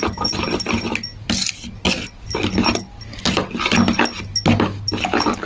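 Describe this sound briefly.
A spoon stirring and scraping a thick yogurt spice paste in a plastic bowl, with many short clicks and scrapes.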